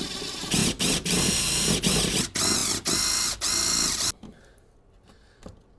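Cordless drill drilling out the steel pop rivets that hold a factory 6.5-inch door speaker. The motor runs, then the bit bites into the rivets with loud grinding in several bursts and short breaks, stopping about four seconds in. Quieter handling noises follow, with one sharp clack near the end.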